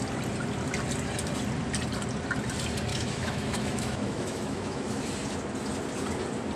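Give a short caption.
Water running steadily.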